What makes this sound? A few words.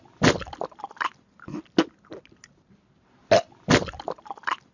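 mouth noises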